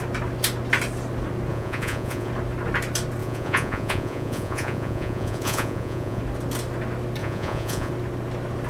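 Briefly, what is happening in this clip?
Clothes dryer running with a steady hum, laundry tumbling in the drum and making irregular clicks and knocks.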